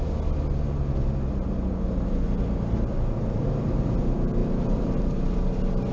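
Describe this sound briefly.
Car engine running hard on a race track, heard from inside the cabin, its revs climbing steeply and falling away again several times as it powers between corners.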